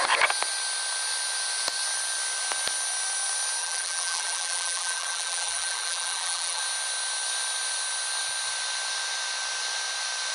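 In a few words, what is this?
alert tone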